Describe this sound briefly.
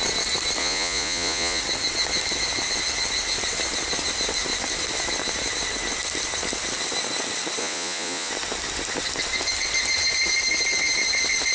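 Wood fire crackling in a small metal fire stand.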